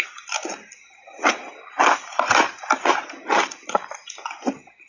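Biting and chewing refrozen shaved ice: a quick run of separate crunches, roughly three a second, with a short break near the end.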